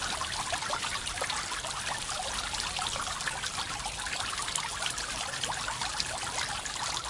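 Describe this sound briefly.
Garden pond fountain: a spray jet falling back onto the pond's surface, a steady splashing of many droplets.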